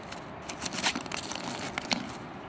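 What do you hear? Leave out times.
A dog digging into ice-crusted snow.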